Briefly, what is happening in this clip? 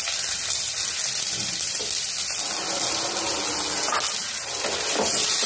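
Chopped onion and green chillies sizzling in hot oil with mustard seeds and cumin in a non-stick pan, the first stage of a tempering.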